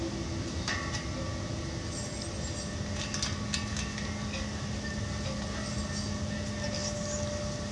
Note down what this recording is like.
Contact mic placed on a metal tram pole in Stromovka Park. This was made during an excursion for the New Maps of Time sound workshop in October 2009. You can hear the voices of some of the participants talking in the background